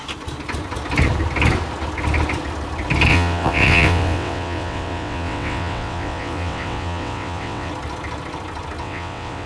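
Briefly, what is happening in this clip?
IMT 542 tractor's diesel engine started from cold.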